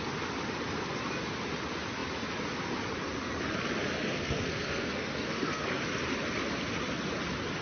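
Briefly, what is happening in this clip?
Shallow rocky stream rushing over boulders in small cascades.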